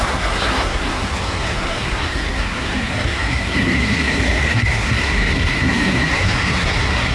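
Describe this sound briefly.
Model train running along its track, heard from a camera riding on the train just behind the locomotive: a steady rumble and rattle of wheels on rail, with a faint high whine that comes and goes.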